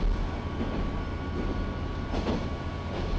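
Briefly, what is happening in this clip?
Diesel railcar heard from the cab on jointed track.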